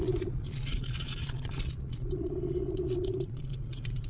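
Phone ringback tone heard over a phone's speakerphone: one ring ends about half a second in and another rings for about a second from about two seconds in. The outgoing call is ringing and has not been answered. A steady low hum sits underneath.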